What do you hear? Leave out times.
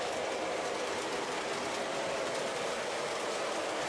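Lionel O-gauge train, a LionChief Plus RS-3 diesel locomotive pulling aluminium passenger cars, running steadily on three-rail track: a continuous rolling rumble of wheels on the rails with a steady hum.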